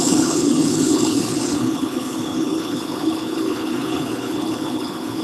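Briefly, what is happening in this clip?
Knife blade ground on the slow-turning water-cooled stone of a Tormek T-4 sharpener, held in a knife jig.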